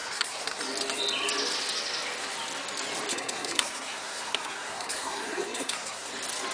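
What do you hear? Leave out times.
A three-toed sloth chewing a Cecropia leaf: scattered soft clicks. Short low calls repeat in the background.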